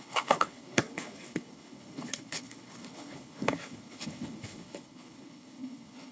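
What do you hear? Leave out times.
Scattered light knocks, clicks and thumps of a child moving about a small room right after setting the camera down: handling bumps near the microphone and footsteps.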